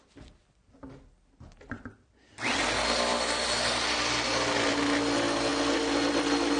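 A handheld electric scroll saw starts suddenly about two and a half seconds in, then runs steadily and loudly. Before it starts there are a few faint handling knocks.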